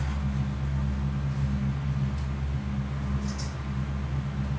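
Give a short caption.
A low, steady droning rumble, the sustained drone of the dance score, with a few faint brief rustles over it.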